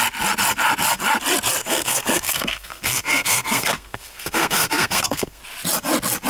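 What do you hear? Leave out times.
Hand saw cutting through wooden boards in quick back-and-forth strokes.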